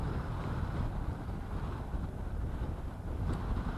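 Strong easterly wind buffeting the microphone: a loud, low rumble that wavers with the gusts.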